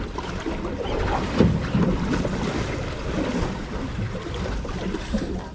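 Wind buffeting the microphone and sea water lapping and sloshing against the hull of a small fishing boat, with a louder knock or splash about one and a half seconds in.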